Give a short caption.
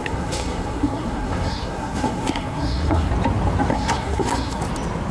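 Scattered light clicks and knocks of valve springs and valve-stem parts being handled on a cylinder head.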